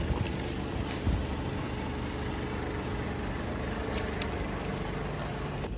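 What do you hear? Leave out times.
Isuzu NLR 200's 150 hp diesel engine idling steadily.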